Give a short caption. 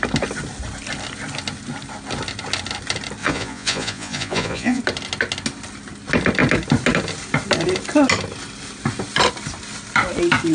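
A spoon stirring thick chili of ground turkey, beans and tomatoes in a slow cooker's black crock.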